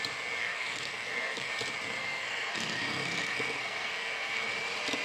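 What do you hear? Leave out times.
Hamilton Beach electric hand mixer running at a steady speed, its metal beaters creaming butter, sugar and egg yolks in a stainless steel bowl: a constant motor whine with a few faint clicks.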